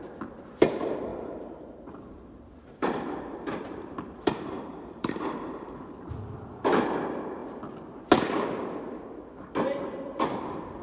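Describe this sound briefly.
Tennis rally.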